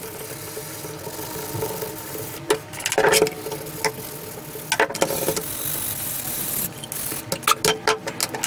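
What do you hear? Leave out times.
Fine sandpaper rubbing by hand over a lamp housing and its parts, with scattered sharp clicks and knocks as the parts are handled on a plastic tray.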